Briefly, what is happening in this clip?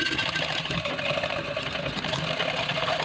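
A spoon stirring fast round a metal saucepan of chocolate glaze mixture (sugar, cocoa, water and cream) heating close to the boil, a steady rapid scraping against the pan.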